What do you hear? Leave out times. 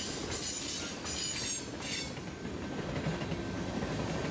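Long freight train's cars rolling past on a curve: a steady rumble of steel wheels on rail, with wheel clicking and repeated bursts of high wheel-flange screeching.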